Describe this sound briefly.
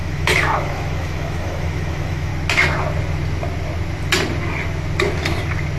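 Steel ladle clinking against a metal cooking pot while stirring a meat curry, about eight separate sharp clinks spaced out over the stretch, over a steady low hum.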